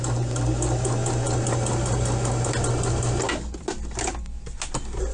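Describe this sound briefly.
Electric domestic sewing machine stitching close to the fold of a narrow hem.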